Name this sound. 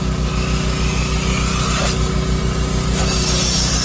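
carpet extractor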